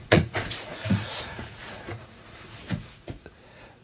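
A cardboard box being handled: a sharp knock about a third of a second in, then light taps and rustles of cardboard as it is lifted and turned, fading toward the end.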